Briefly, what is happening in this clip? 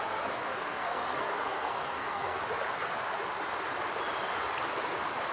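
Steady, unbroken high-pitched insect drone over a faint outdoor hiss.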